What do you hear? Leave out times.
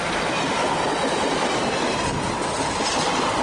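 Reading & Northern 425, a 4-6-2 Pacific steam locomotive, blowing its steel Reading six-chime whistle in a long chord as it approaches.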